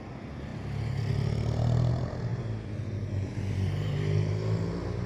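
Police escort motorcycle riding past at low speed, its engine running with a steady low hum; a car passes too. The sound grows louder about a second in and stays loud as they go by.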